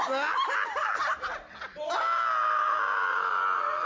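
Several people laughing and shouting at once, then a long, high-pitched scream held at one steady pitch for about two seconds from halfway through.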